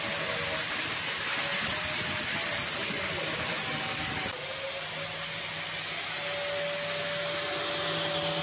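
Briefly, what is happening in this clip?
Handheld angle grinder running and cutting PVC: a harsh grinding hiss over a steady motor hum.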